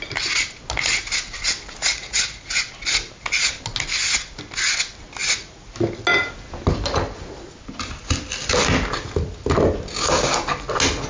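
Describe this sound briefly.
A knife and peeler working an apple.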